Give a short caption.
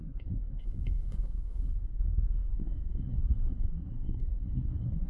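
Renault Master van running on the road, heard from inside the cab as a steady low engine and road rumble.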